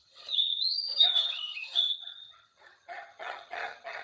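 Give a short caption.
A caged magpie-robin singing: two loud phrases of sliding whistled notes with a quiet gap between them.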